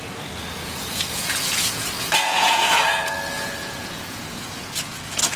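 BMX bike riding on wet concrete over a steady rushing background of wind and traffic. A sharp click about two seconds in is followed by a pitched tone of about a second, and there are a few knocks near the end.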